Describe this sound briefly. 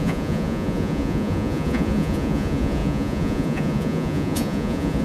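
Steady low background hum, with a few light taps and clicks as small wood pieces are set against a miter saw's metal fence.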